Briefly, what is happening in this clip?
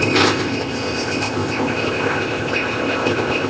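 Drill press running a 2-inch boring head with a carbide-tipped boring bar, cutting a bore in a steel hinge part.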